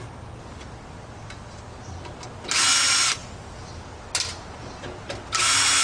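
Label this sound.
cordless drill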